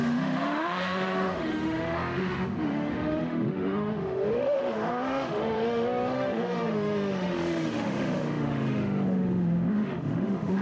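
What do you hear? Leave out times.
Holden HQ Monaro V8 driven hard: the engine revs rise and drop back again and again as it accelerates, changes gear and lifts off for corners.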